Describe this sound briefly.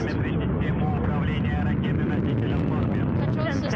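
Steady noise of the Soyuz rocket's engines during liftoff and climb, heard through the launch broadcast feed, with radio voice callouts over it.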